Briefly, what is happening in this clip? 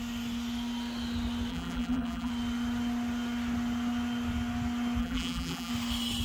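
Electric grinder running steadily on a concrete wall, smoothing it for paint.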